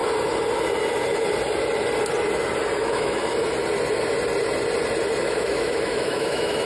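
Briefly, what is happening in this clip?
Pet grooming dryer blowing steadily: a constant rush of air with a steady hum that does not change throughout.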